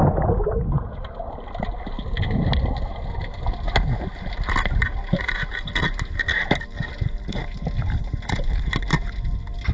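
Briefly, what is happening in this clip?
Underwater sound picked up by an action camera: muffled water movement and gurgling.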